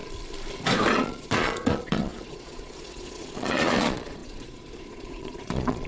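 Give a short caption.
Thick pea and potato curry bubbling in a heavy stone pot on a gas burner.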